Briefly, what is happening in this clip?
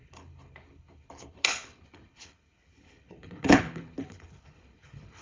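Clicks and knocks of IKEA Maximera drawer parts being handled and fitted.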